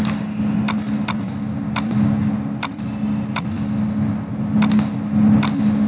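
Computer mouse clicking about nine times at irregular intervals, some clicks in quick pairs, over a steady low hum.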